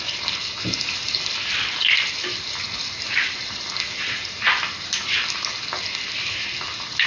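Chickpea-flour-battered boiled egg frying in shallow oil in a pan: a faint, steady sizzle with scattered crackles and pops, the loudest a little under two seconds in.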